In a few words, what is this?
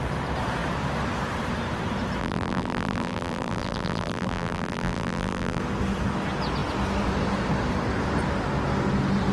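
engine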